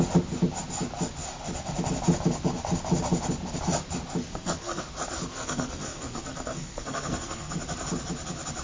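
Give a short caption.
Pencil rubbing and scratching on paper in a steady run of quick, dense strokes.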